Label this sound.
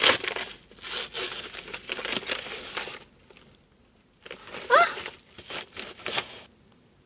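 paper package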